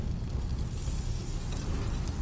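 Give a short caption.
Snails in their shells sizzling and crackling on a charcoal grill: a steady hiss with scattered small crackles, over a low rumble.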